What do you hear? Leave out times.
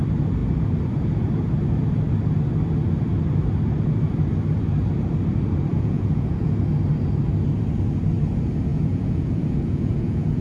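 Airbus A350-900 airliner's Rolls-Royce Trent XWB engines and airflow heard from inside the cabin: a loud, steady, deep drone.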